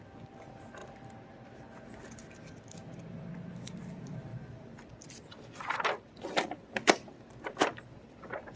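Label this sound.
tape and paper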